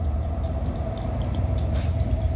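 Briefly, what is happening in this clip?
British Rail Class 67 diesel locomotive.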